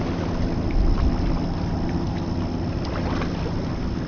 Portsmouth Olympic Harbour Marina Trail - MUSC 255 Assignment 2
This was recorded on a trail near the Portsmouth Olympic Harbour Marina in Kingston, Ontario. It's kind of near where I am living at the moment for school so I was excited to explore some of the trails today. I am recording on a ZOOM H1n with a foam microphone cover.
19 September, 14:45